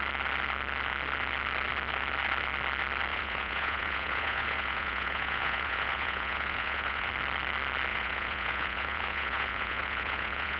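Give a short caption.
Single-engine light aircraft's piston engine and propeller in flight, a loud, steady drone heard from inside the cockpit.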